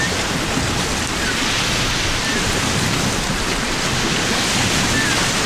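Ocean surf: a steady rush of waves washing and breaking.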